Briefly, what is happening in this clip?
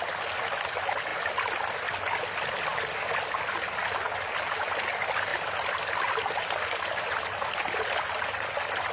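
Steady running water with fine crackles throughout, like a small stream.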